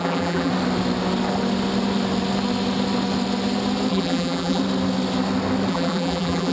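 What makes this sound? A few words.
drone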